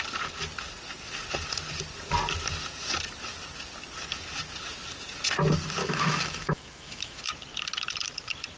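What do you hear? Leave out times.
Gas blowback airsoft pistol firing 0.25 g BBs through a chronograph in a velocity check.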